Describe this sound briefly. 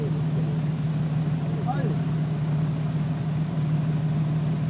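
Off-road SUV's engine idling steadily, a constant low hum with no revving, while faint voices come and go in the background.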